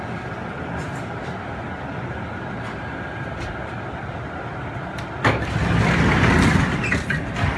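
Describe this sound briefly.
Automated airport people-mover tram giving a steady hum while stopped at a station.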